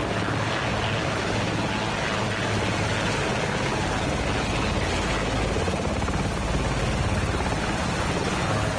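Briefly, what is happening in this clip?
Sikorsky VH-3D Sea King helicopter hovering low on its landing approach: a loud, steady rotor and engine noise with a high steady whine over it.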